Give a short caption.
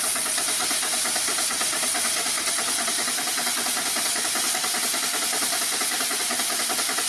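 6 hp Advance steam traction engine running belted to a dynamometer, its exhaust chuffing in a fast, even beat.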